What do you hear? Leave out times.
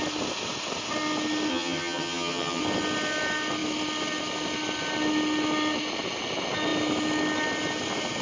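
2.2 kW CNC router spindle running at high speed while a small end mill carves a brass block: a steady hiss of cutting.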